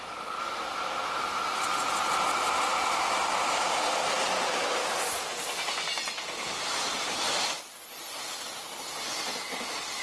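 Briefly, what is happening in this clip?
A container freight train, hauled by an electric locomotive, passing at speed: a loud running roar with wheels clattering on the rails.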